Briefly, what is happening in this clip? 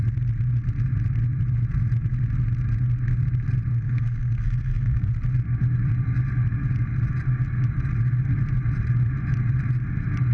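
Steady wind rush and road rumble on the microphone of a camera riding along on a moving bicycle, loud and unchanging throughout.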